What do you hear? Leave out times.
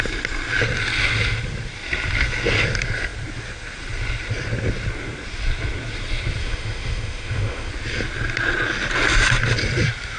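Wind rushing over the camera's microphone while sliding down an icy, hard-packed ski trail, with the edges scraping on the ice.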